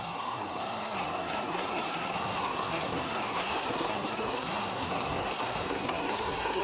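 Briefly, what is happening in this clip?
A formation of military helicopters flying low overhead, their rotor and engine noise blended with the roar of a large cheering crowd below.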